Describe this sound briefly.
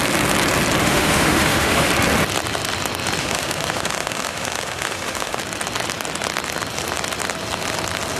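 Heavy rain hissing steadily over the rumble of an Airbus A380's four jet engines.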